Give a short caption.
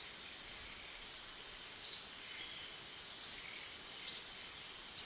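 Forest ambience: a steady high-pitched insect drone.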